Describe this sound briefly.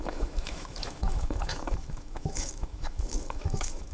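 Close-miked ASMR eating: a person chewing and smacking mouthfuls of mutton curry and khichdi eaten by hand, with many small wet clicks and crunches.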